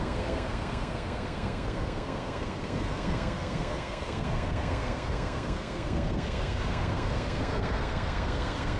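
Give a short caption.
Glacier-fed waterfall plunging onto rocks.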